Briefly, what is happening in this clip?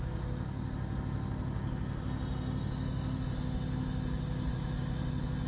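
A 1990 Chevrolet tow truck's 454 fuel-injected V8 runs at a steady idle, a constant hum with no change in speed.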